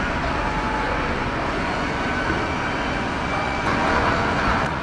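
Steady, even mechanical drone from the crane-equipped service truck as it runs, getting slightly louder about four seconds in.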